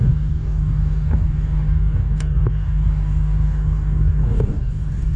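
Steady low rumble of wind buffeting the body-mounted camera's microphone, with a few faint clicks.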